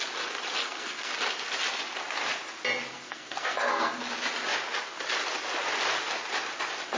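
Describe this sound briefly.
A plastic poly mailer bag crinkling and rustling as it is handled and cut open with scissors.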